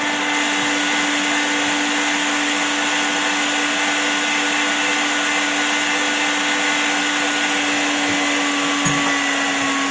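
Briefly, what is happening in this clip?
Electric kitchen blender running loud and steady for the whole stretch.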